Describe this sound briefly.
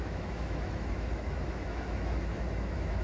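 Kotoden Kotohira Line electric train running along the track, a steady rumble of wheels and running gear heard from inside the front of the car.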